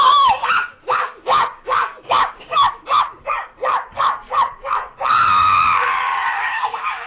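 A child's voice shouting loudly, then a quick run of short, pitched cries, about four a second, then one long, loud cry held for about two seconds near the end.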